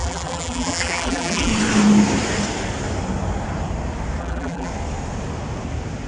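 A car passing close by, its engine and tyre noise swelling to a peak about one and a half seconds in and then fading into steady background road traffic.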